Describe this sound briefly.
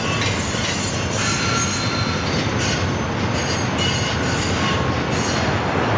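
Double-stack intermodal freight train of container-laden well cars rolling past with a steady rumble of wheels on rail.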